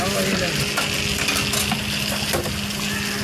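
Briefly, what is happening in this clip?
A steel ladle scoops falsa juice from a large steel bowl and pours it into a bag, with liquid splashing and the ladle clinking against the bowl's rim several times.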